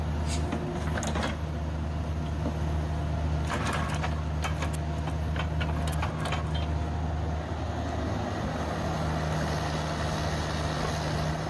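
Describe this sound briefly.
Diesel engine of a Cat 305.5 mini excavator running steadily under hydraulic load while it digs and grades dirt, with a few sharp knocks from the bucket and linkage.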